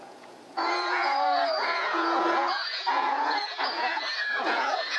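A pack of coyotes yipping and howling together in a loud, chattering chorus of falling and breaking cries. It cuts in suddenly about a second in.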